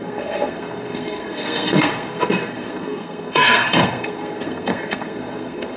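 Power AirFryer XL basket drawer being pulled out and set down on a stone counter: a few light knocks, then a louder metallic clatter about three and a half seconds in, followed by another knock.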